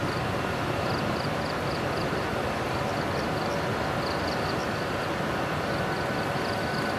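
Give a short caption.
Electric locomotive standing at rest, humming steadily. Insects chirp in quick pulsing runs, high-pitched, on and off throughout.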